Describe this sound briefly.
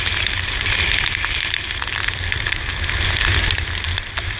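Rain striking a GoPro Hero4 camera on a moving scooter, heard as dense, irregular ticks over a steady rush of wind and spray from the wet road.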